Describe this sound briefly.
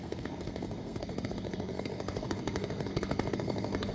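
Robin NB351 two-stroke brush cutter engine revving rapidly up and down.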